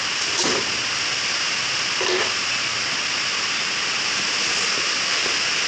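Two brief knocks about a second and a half apart as white laminated flat-pack cabinet panels are handled and set down on a tile floor, over a steady background hiss.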